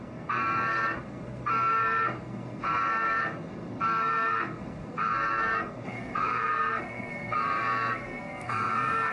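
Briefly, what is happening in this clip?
MRI scanner running a scan sequence.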